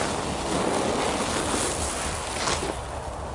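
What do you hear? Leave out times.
Wind blowing across the microphone: a continuous rushing noise that swells and eases.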